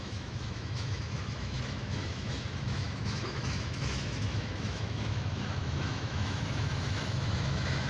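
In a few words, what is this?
freight train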